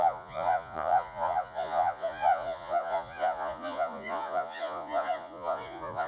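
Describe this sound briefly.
A dense chorus of many animals calling at once.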